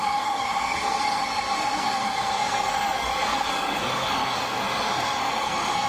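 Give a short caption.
Container freight train passing at speed behind an electric locomotive.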